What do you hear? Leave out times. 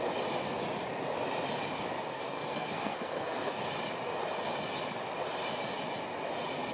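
Steam-hauled train passing close by, rolling along the rails.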